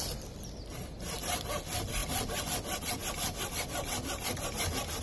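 Hand saw cutting through a green hazel pole in quick, regular back-and-forth strokes, the rhythm settling in about a second in.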